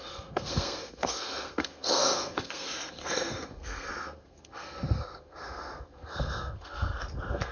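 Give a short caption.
Footsteps on a rocky, gravelly mountain trail.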